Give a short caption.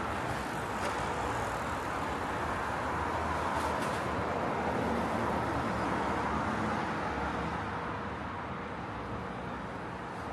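Road traffic on a wide city street: a steady wash of passing cars.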